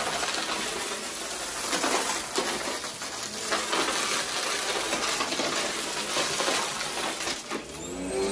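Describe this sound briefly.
Vacmaster upright bagless vacuum cleaner sucking up coins, confetti and small debris from a carpet: a dense, continuous crunch and clatter of coins and bits rattling up through the machine, swelling and dipping as it is pushed back and forth.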